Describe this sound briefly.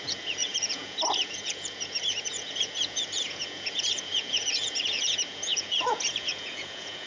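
A brood of chicks peeping continuously in short, high cheeps. A mother hen clucks now and then among them, about nine single low clucks spread across the stretch.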